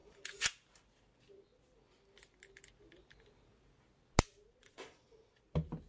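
Sharp mechanical clicks from an Archon Firearms Type B gas-blowback airsoft pistol as its parts are worked by hand, the loudest twice, with fainter ticks between. Near the end come two dull knocks as the pistol is set down on its box.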